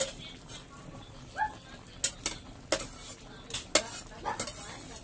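Irregular sharp clinks and taps of metal kitchenware, about a dozen spread unevenly, the closest ones in a cluster in the middle.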